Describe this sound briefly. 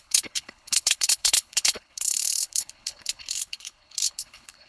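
Mallet taps on a cedar plywood cabinet, knocking glued shelves into place in their rabbets.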